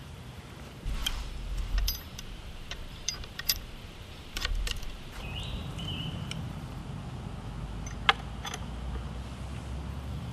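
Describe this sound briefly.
Metal clinks and clicks of a steel snap hook and chain being handled and clipped onto a hook fixed to a tree trunk. It is a scattering of sharp clicks.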